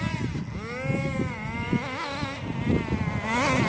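Small two-stroke nitro glow engine of a 1/10-scale RC buggy revving up and down as it drives, its pitch repeatedly rising and falling. It gets louder near the end as the car comes close.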